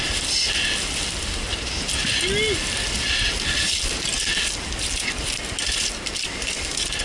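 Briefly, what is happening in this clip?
Mud-caked mountain bike being handled and scraped clean by gloved hands.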